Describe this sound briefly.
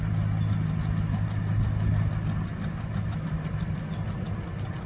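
Diesel engines of a CAT bulldozer and a Komatsu excavator running steadily with a low, even drone.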